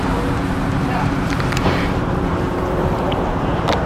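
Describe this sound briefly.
Motorcycle workshop background: a steady low hum that slowly fades, with a few sharp clicks and taps.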